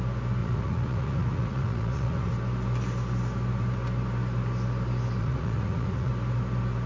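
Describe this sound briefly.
Steady low mechanical hum, like a fan or air conditioner running in a small room, with a few faint taps and rustles of paper cards being handled.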